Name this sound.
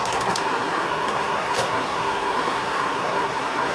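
screwdriver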